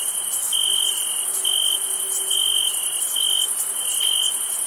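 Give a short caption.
Summer night insect chorus.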